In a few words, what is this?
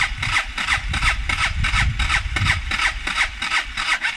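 motorcycle starter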